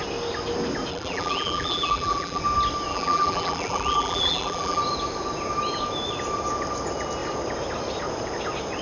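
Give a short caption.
Tropical rainforest ambience fading in: a steady insect drone with high steady tones and scattered bird chirps.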